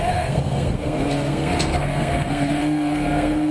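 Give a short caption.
Race car engine heard from inside the cockpit, running hard at racing speed, its pitch climbing and falling with gear changes and braking.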